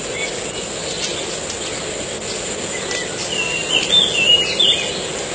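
Steady outdoor background noise with a thin, high constant tone. A bird gives a short series of warbling chirps about three to four and a half seconds in.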